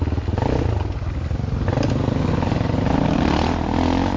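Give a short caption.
Dirt bike engine running at low, uneven revs on a rough trail, with scattered knocks and clatter from the bike.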